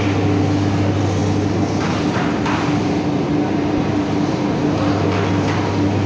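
Steady hum of electric machinery in a shoe factory workshop: a constant low drone with a steady higher tone over it, and a few faint knocks.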